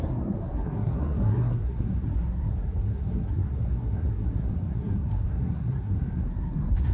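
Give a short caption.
Cabin noise of a Boeing 737-800 with CFM56 engines coming in to land.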